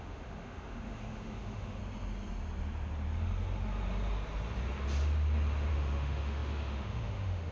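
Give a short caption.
City street traffic.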